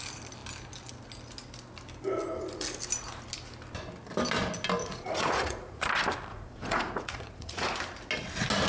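Footsteps on a hard floor with keys jangling: a run of sharp knocks and rattles, about one every three-quarters of a second, beginning about halfway in.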